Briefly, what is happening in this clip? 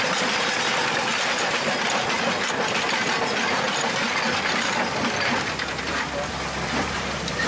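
Steam locomotive working along a rough, little-used branch line, its exhaust beats and running gear making a dense, rapid rattling rhythm.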